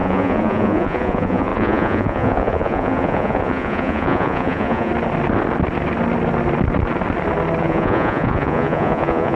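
Horses' hooves pounding and a stagecoach rattling at a gallop, with sharp cracks throughout.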